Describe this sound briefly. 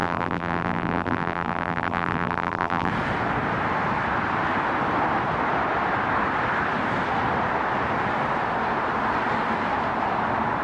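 Steady noise of Seoul Metro Line 2 electric trains running across a railway bridge, heard from a distance and blended with city traffic.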